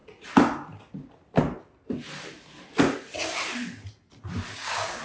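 Cardboard shipping box being opened: three sharp cardboard snaps and scrapes in the first three seconds as the lid's folded tabs are pulled free, then rustling of cardboard and plastic packaging as the lid is lifted and the contents are handled.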